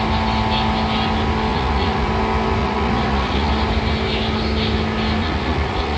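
Seibu 2000 series electric train running at an even speed: a steady low rumble from the wheels and running gear with steady whining tones from the traction motors and gears.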